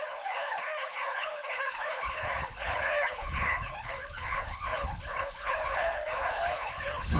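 A pack of beagles baying on a rabbit's trail, many voices overlapping without a break. Wind buffets the microphone from about two seconds in.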